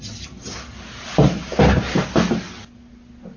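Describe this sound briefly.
Paper rubbed along the steel blade of an usuba knife in a series of separate swishing strokes, wiping the blade clean.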